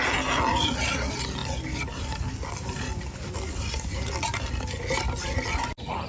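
Metal slotted spoon stirring a thin sauce in a nonstick pan: soft swishing with a few faint clicks of the spoon against the pan.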